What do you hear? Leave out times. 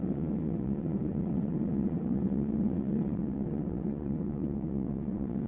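Steady engine and road noise of a camper van driving uphill on a mountain road.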